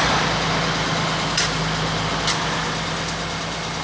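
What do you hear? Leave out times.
Motor vehicle engine running steadily.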